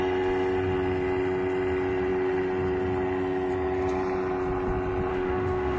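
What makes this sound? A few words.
motor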